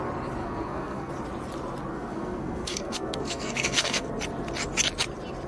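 Scratching and rubbing against a camera's microphone as it is handled and carried, in a quick run of short scratchy strokes from about halfway through. Under it is a steady low rumble of street background.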